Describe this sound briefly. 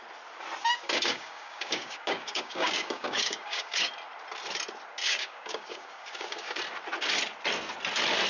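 Camp cooking gear being handled and set out: an irregular run of clinks, knocks and rustling scrapes, some loud, with no steady tone.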